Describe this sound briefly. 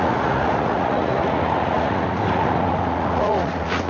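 City street noise.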